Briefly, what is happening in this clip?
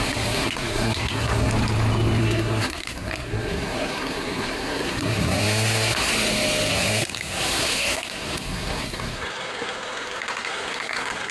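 A car's tyre rolling slowly over objects and crushing them.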